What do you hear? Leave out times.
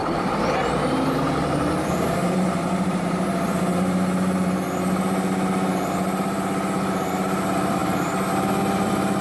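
Cummins ISM 10.8 L diesel engine of a 2005 Orion V transit bus running loud on the move.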